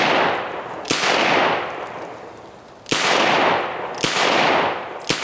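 Smith & Wesson Model 19 .357 Magnum revolver firing four shots of .38 Special 148-grain wadcutter loads, in two pairs about a second apart. Each crack is followed by a long echo that fades out over about a second.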